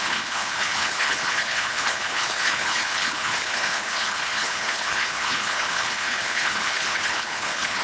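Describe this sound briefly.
Big-cubic-inch small-block Ford Windsor V8 running steadily at idle on an engine dyno, an even noise that holds without any rise or fall in speed.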